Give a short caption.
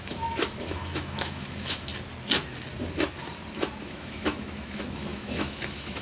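A person chewing and biting steamed chicken and lettuce, with many short, irregular mouth clicks.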